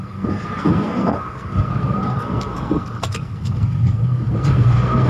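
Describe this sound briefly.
A motor engine running out of sight.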